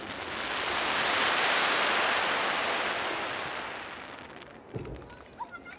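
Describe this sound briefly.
A crowd applauding.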